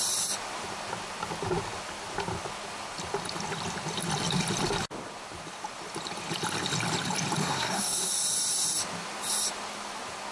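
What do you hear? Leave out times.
Scuba diver breathing through a regulator underwater.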